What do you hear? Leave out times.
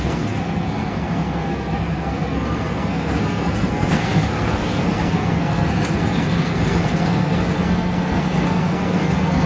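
Volvo B7RLE bus's rear-mounted diesel engine running as the bus drives along, heard from inside the passenger saloon, with light rattles through the body.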